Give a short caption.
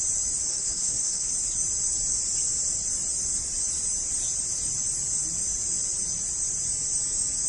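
Crickets chirping in a steady, high-pitched night chorus.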